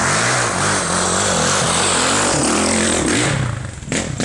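Off-road motorcycle engine revving up and down in quick surges as the bike rides the rough dirt trail. It is loud for about three and a half seconds and then drops away, with two short knocks near the end.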